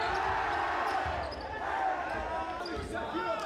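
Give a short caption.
Live basketball game sound in a gym.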